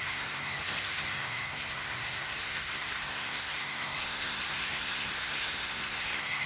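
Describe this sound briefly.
Battery-powered Thomas & Friends Trackmaster toy train running on plastic track: a steady whirring, rattling motor noise with a constant low hum.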